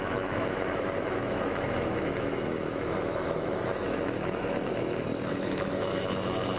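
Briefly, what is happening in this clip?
Small helicopter's engine and rotor running close by as it flies a sock line for power-line stringing.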